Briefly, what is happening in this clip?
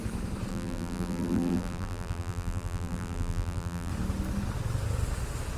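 Honda Pop 110i's small single-cylinder four-stroke engine running while the motorcycle is ridden.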